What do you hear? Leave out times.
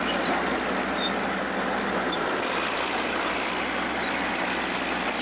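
Bulldozer's diesel engine running steadily under load, a constant mechanical rumble and clatter.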